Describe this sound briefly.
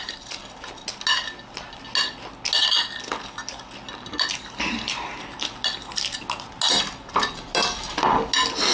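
Metal spoons clicking and scraping against plates in quick, irregular strokes as two people eat fast.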